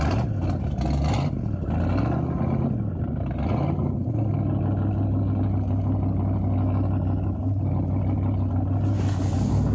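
Chrysler 440 big-block V8 marine engine in a wooden Chris-Craft just after a cold start: the revs rise and fall a few times, then settle into a steady idle about four seconds in. Near the end a rush of churning water joins in at the stern.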